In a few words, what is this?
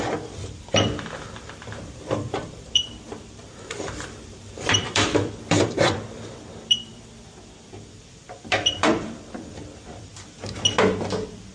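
leak detector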